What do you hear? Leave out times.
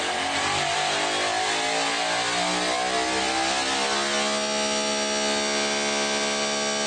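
Sorceress big-block V8 spun on a Spintron valvetrain test rig, its exhaust valve springs running with reduced spring pressure. The pitch climbs steadily as the RPM is swept up.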